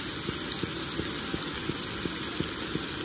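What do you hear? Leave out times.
Beef steaks sizzling steadily in a cast-iron skillet, with a few light clicks.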